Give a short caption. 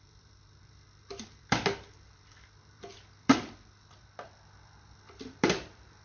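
Small plastic water bottle, partly filled with water, repeatedly flipped and landing on a tiled floor.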